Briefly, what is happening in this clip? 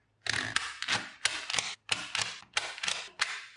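Small metal magnet balls clicking and rattling as they snap together and are pressed and slid into a slab of rows, in irregular bursts of clatter and rubbing with short pauses between them.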